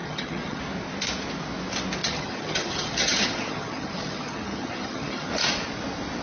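Scattered light clicks and taps from handling a compound bow held at full draw and a tape measure. A cluster comes about one and a half to three and a half seconds in and one more about five and a half seconds in, over a low steady hum.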